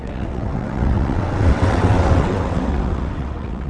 Rue de la Barbotière, Gujan-Mestras, France - Pétanque des anciens pêcheurs
Quand on revient vers la ville après avoir laissé derrière nous les cabanes de pêcheurs, je découvre de nombreux joueurs de pétanque. C'est sérieux. Nombreux ont les cheveux blancs et j'imagine sans peine qu'il s'agit d'anciens pêcheurs...
Enregistré pour le projet "Amusa Boca" produit par l'observatoire des imaginaires ruraux "Les nouveaux terriens".
Equipement : Zoom H6 et Built-in XY microphone